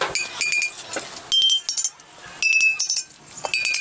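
Fired red earthenware water pots tapped in turn with a small hand-held tool, each pot giving a quick run of taps that ring with a clear, high, glassy tone. The four runs of taps come about a second apart, in the way fired pots are tapped to check that they ring true and are uncracked.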